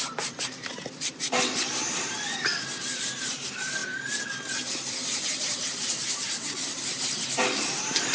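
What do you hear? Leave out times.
Steel trowel and foam float scraping and rubbing wet cement render over a brick stove body, in quick repeated strokes.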